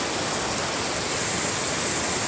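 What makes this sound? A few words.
rain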